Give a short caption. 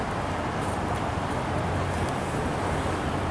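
Street traffic running steadily.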